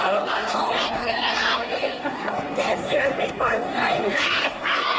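Excited chatter of several women's voices talking and calling out over one another, with no single voice clear, in a busy, echoing bar.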